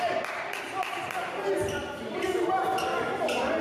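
A basketball dribbled on a hardwood gym floor: sharp, quick bounces about three or four a second, ending about one and a half seconds in. Players' voices are heard in the echoing gym through the rest.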